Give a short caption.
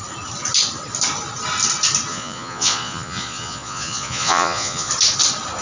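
Water from a garden hose spraying and splashing against a metal window grille and glass, a steady wash of water with many small spatters and knocks.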